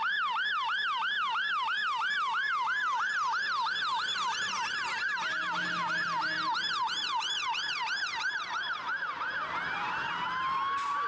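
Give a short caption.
Sirens of a convoy of preserved fire engines. A fast yelping warble gives way to slow rising-and-falling wails from more than one siren at once.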